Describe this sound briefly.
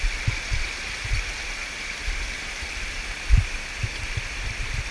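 Steady rush of river water pouring over and through metal grates, with scattered low thumps.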